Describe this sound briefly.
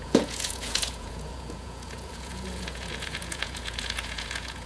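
Foam-bead slime being squeezed and pressed by hand, its polystyrene beads crackling and crunching.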